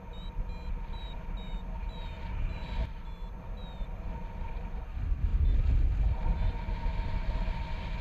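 Wind buffeting the camera microphone of a paraglider in flight, a heavy low rushing with steady whistling tones, gusting strongest about five and a half seconds in. Through the first half, short high beeps repeat about two or three times a second from the pilot's flight variometer. A few sharp knocks come near the end.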